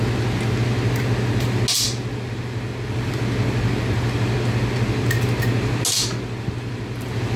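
Two short, sharp noises about four seconds apart as the halves of an aluminum soft-plastic bait mold are handled and pried apart, over a steady low mechanical hum.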